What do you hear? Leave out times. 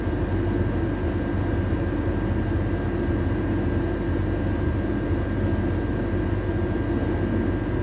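Steady mechanical hum of a running household machine.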